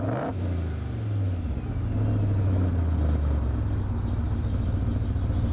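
Supercharged 6.2-litre V8 of a modified Ram TRX pickup heard at its exhaust tips. It settles from a brief rev into a steady idle in the first couple of seconds.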